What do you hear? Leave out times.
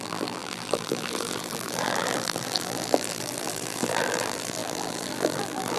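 Kebabs deep-frying in a wok of hot oil: a steady sizzling hiss, with scattered sharp clicks and taps of a slotted metal spoon against the pan as they are turned.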